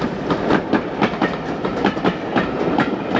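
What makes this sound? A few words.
steam locomotive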